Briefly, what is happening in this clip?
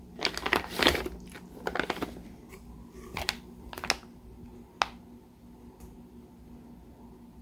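Plastic fish shipping bags crinkling as they are handled.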